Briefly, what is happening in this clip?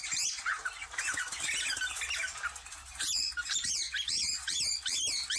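Several cockatiels calling and chattering continuously, a dense stream of overlapping squawks and chirps: the birds' breeding calls.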